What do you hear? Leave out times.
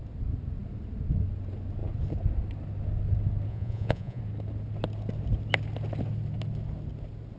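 A horse moving around on sand.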